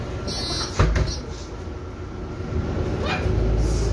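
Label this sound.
bus door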